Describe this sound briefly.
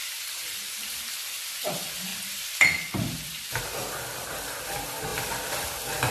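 Whole prawns sizzling steadily in oil in a frying pan on a gas hob.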